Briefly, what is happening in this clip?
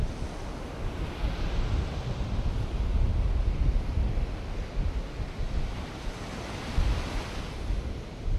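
Ocean surf breaking and washing up a sandy beach, swelling several times as waves come in, with heavy wind buffeting the microphone as a gusty low rumble.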